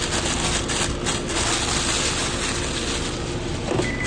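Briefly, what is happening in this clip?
Busy fast-food kitchen: a steady hum of ventilation and equipment.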